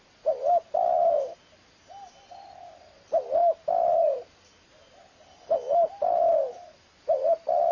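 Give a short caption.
Spotted dove cooing.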